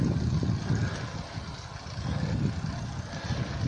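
Low, fluctuating wind rumble on the microphone and road noise of bicycle tyres on asphalt while riding a road bike uphill.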